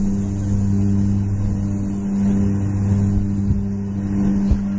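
Single-engine light aircraft's engine and propeller running steadily at high power during a takeoff roll on a rough dirt airstrip, heard from the cockpit. A couple of low thumps come near the end as the wheels hit bumps.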